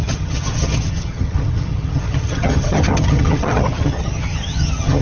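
Rubbing and scuffing handling noise close to a body-worn camera's microphone, over a low steady rumble. Two sharp knocks come about three and three and a half seconds in.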